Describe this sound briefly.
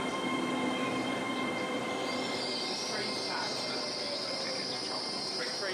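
Hitachi Class 802 bi-mode train running slowly alongside the platform as it arrives, with steady whining tones over the rumble of the coaches.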